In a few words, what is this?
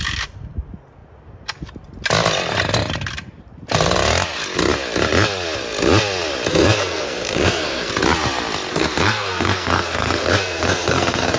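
chainsaw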